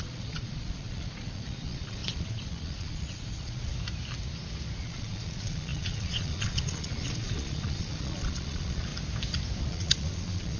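Small, scattered clicks and crunches of a baby macaque chewing lotus, heard close up, over a low steady rumble.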